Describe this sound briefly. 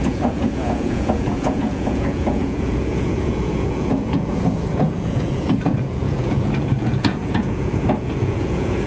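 A large flock of ducks giving a dense, continuous mass of quacking and chatter over a steady low rumble.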